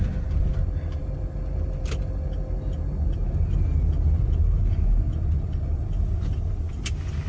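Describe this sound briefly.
Volkswagen Vento being driven at city speed, heard from inside the cabin: steady low engine and road rumble, with a few faint sharp clicks.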